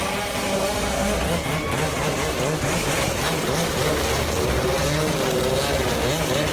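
Stand-up jet ski engine running and revving up and down as the craft skims through floodwater, over a steady hiss of spray and rushing water. It grows louder toward the end as it comes closer.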